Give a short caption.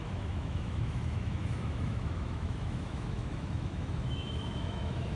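Steady low background rumble of road traffic and station ambience.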